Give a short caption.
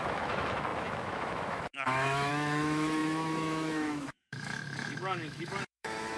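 Moped's small engine running steadily under way, its note shifting a little with the throttle, over wind rushing across a phone microphone. The sound cuts out briefly several times.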